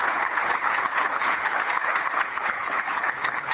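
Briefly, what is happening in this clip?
A room full of people applauding, many hands clapping steadily.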